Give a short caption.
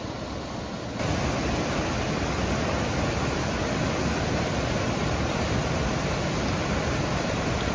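Whitewater of a mountain river rushing through granite cascades, a steady rush of water.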